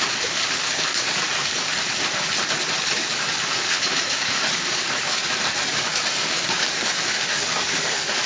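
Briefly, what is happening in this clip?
Water running and splashing down a partly frozen waterfall hung with icicles: a steady, even hiss of falling water flecked with small drips and splashes.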